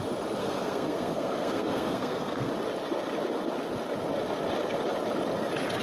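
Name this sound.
wind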